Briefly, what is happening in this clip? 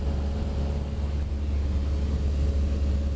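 Cessna 172SP's four-cylinder Lycoming engine and propeller droning steadily, heard inside the cabin during the approach.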